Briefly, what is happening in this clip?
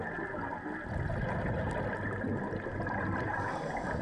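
Scuba breathing heard underwater: regulator exhaust bubbles gurgling and rushing in a continuous wash, swelling louder at times.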